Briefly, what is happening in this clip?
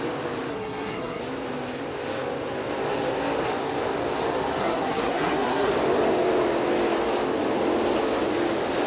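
Crate late model dirt-track race cars running at speed, the V8 engines of the pack swelling and fading as the cars come round and pass.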